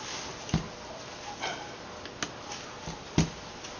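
Plastic clips on an LCD panel's backlight assembly clicking loose as they are pried with a small flathead screwdriver: about five scattered clicks and knocks, the sharpest near the end.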